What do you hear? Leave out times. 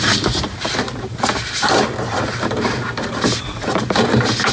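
Handling of a Google Home's white cardboard box and its inserts: irregular rustling, scraping and light knocks of cardboard.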